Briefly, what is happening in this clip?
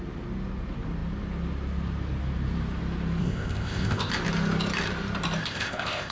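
Fuji Electric spiral-coil vending machine dispensing a bagged item: a steady low hum under a run of clicking and rattling, with two sharp knocks.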